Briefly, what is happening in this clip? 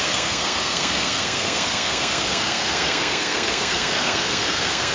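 River water rushing down a small rocky waterfall, a steady, unbroken rushing noise.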